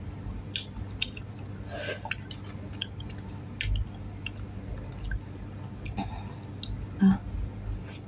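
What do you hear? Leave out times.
Close-miked chewing and lip smacks of a person eating with her fingers, with scattered short wet clicks.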